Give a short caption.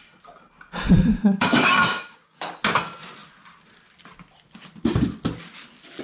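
A metal steamer pot, its tray and lid clanking and scraping as they are handled and set onto a small stove.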